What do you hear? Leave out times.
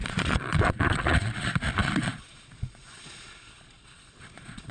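Snowboard sliding and scraping through powder snow, with wind and handling noise rushing over an action camera's microphone.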